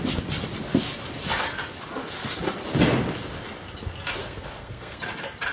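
The rumble of a rifle shot dying away at the start, then a shooter shifting from prone to sitting on a concrete firing line: clothing rustling, boots and gear scuffing on the concrete, and the rifle being handled, in irregular bursts.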